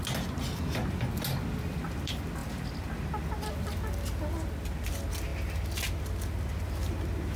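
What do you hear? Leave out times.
Hens clucking softly while feeding.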